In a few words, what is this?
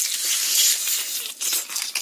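fried chicken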